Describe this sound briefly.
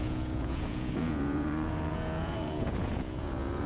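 Dirt bike engine running loud on the move, revving up and dropping back again and again as the rider accelerates and shifts.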